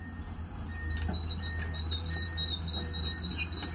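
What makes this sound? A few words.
dump truck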